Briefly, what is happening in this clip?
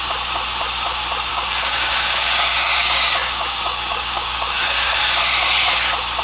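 Belt grinder running at reduced speed with a 100X Norax abrasive belt, a knife's edge held to it in sharpening passes.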